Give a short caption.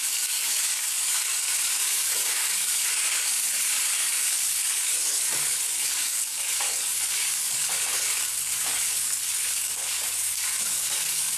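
A slice of beef tenderloin sizzling steadily in melted butter on a hot ridged grill pan.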